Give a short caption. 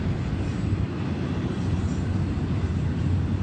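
Florida East Coast Railway intermodal freight train, with double-stack container cars and trailer cars, rolling past. Its wheels give a steady rumble on the rail, with frequent clicking and faint, intermittent high wheel squeal.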